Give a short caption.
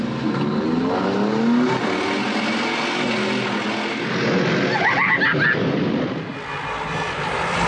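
Alfa Romeo Stelvio Quadrifoglio's 2.9-litre twin-turbo V6 accelerating hard from inside the cabin, its pitch rising again and again as it climbs through the gears.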